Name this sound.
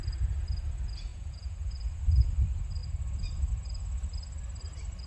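insect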